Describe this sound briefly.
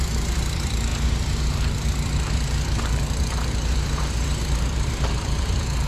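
A steady low mechanical hum, like an engine running, holding the same level throughout, over a haze of outdoor noise.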